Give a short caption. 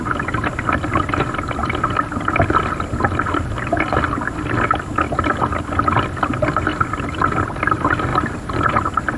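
Water splashing and lapping against the hull of a small paddled boat: a constant patter of small splashes.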